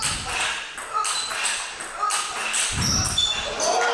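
Table tennis rally: the celluloid-type ball clicking off bats and table about twice a second, each hit with a short ping. Near the end crowd applause swells up as the point ends.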